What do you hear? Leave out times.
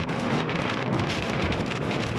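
Wind blowing across the phone's microphone: a steady rushing noise that grows louder.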